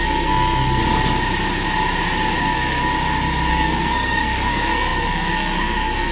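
A Zremb passenger elevator car travelling through its shaft, heard from the car roof: a steady low rumble and rushing noise with a constant high whine.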